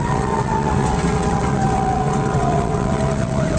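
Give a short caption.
Fire engine siren wailing, heard from inside the cab.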